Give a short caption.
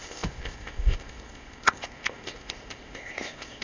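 Close-miked eating of steamed flower crab held in gloved hands.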